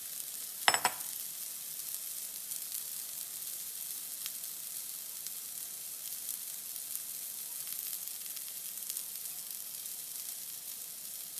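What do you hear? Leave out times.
Sliced carrots and broccoli sizzling steadily in a hot frying pan.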